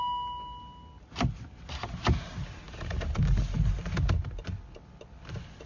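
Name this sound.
car warning chime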